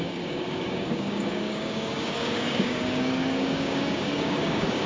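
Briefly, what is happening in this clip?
Car cabin noise while driving on a highway: steady tyre and engine noise, the engine hum slowly gliding up and down in pitch.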